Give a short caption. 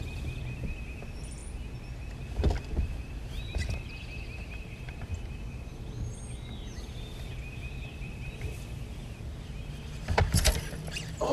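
Bow-mounted electric trolling motor running steadily, a low hum with a thin high whine over it. A few short knocks come through.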